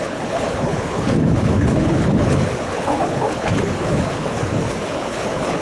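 Steady wash of swimmers splashing through butterfly strokes, mixed with wind on the microphone. A louder swell comes about a second in and eases off within a couple of seconds.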